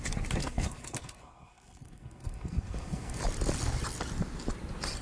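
Irregular clicks and knocks on a small fishing boat over a low rumble of wind on the microphone, dipping quieter for a moment about one and a half seconds in.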